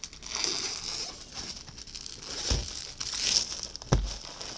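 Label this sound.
plastic wrap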